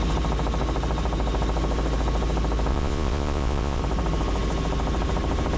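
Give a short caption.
Helicopter in flight, its rotor and engine running loud and steady, with a constant high whine over the low drone.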